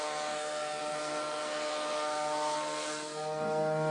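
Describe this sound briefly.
Combination jointer-thicknesser running steady while a walnut board is fed through and planed, a pitched machine whine under a hiss of cutting.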